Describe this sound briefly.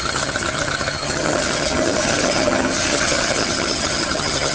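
Toyota 4A-G four-cylinder engine with four individual intakes running at idle.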